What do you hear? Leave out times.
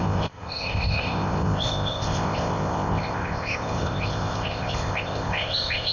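Ravens giving short, scattered calls.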